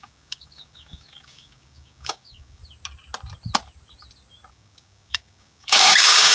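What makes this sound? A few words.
impact driver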